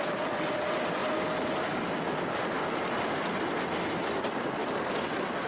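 Tram running along the track, heard from inside the car: a steady rumble of wheels on rail, with a thin tone that fades out about one and a half seconds in.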